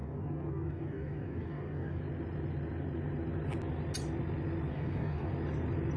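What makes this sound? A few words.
machine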